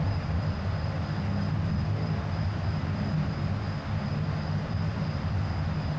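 Crickets trilling steadily in one continuous high note, over a steady low rumble.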